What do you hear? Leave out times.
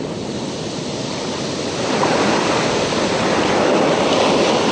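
Sea surf.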